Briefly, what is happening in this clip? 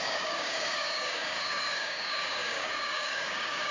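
Virgin Trains Class 390 Pendolino electric train approaching and passing at speed.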